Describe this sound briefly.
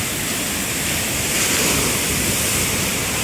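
Ocean surf breaking and washing up the beach in repeated swells, with wind noise on the microphone.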